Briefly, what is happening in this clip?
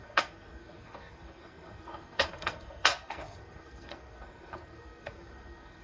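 Arbor press worked by hand, the shrinker-stretcher jaws mounted in its ram clacking shut.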